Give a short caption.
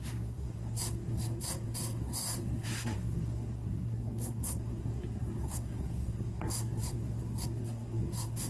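Charcoal pencil scratching on drawing paper in groups of quick short strokes with pauses between, over a low steady hum.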